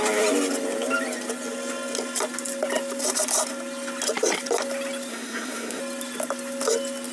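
Corrugated cardboard being handled and pressed by hand: irregular rustles and scrapes with several sharp taps, over a steady hum.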